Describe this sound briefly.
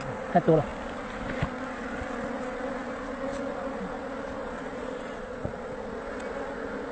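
Honeybees buzzing steadily around a wild nest as its combs are broken out by hand.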